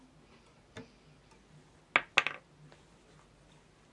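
A few small, sharp clicks and taps of hard objects being handled at a fly-tying bench: a light one at the start, another about a second in, then two louder ones in quick succession just after two seconds.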